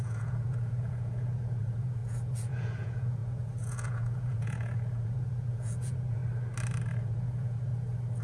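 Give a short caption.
Felt brush-tip calligraphy marker drawn across paper in lettering strokes.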